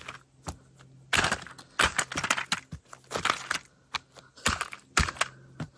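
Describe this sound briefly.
Plastic body of a toy Grave Digger monster truck cracking and snapping as it is crushed.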